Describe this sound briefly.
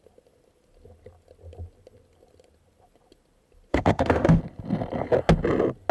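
Muffled underwater sound picked up by a camera hanging on a line: low bumps and water movement on and off, as the camera and its housing are jostled.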